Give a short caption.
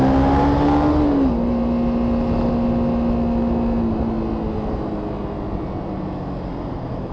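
Kawasaki Ninja 250 engine under way.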